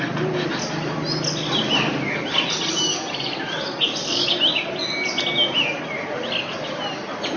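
Birds chirping and calling in short, quick, high notes that glide up and down in pitch, many in a row.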